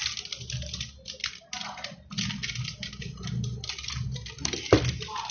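Plastic parts and joints of a large 1/48 scale Gundam model kit clicking, creaking and rubbing as its legs are posed by hand, with one sharper knock late on.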